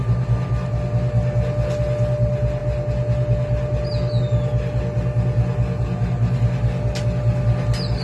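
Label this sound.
machine hum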